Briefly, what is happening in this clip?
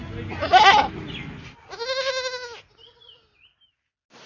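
Goats bleating.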